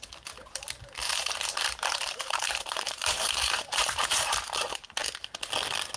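Plastic wrappers of football trading-card packs crinkling and tearing as the packs are opened and handled, an irregular run of crackles and small clicks.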